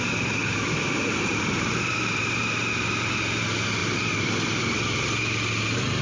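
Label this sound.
hand tractor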